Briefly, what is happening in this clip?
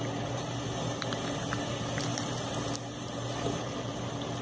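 A steady low hum under a constant background hiss.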